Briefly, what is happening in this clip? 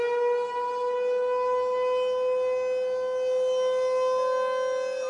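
American Signal T-128 rotating tornado siren sounding a wailing attack signal on a test.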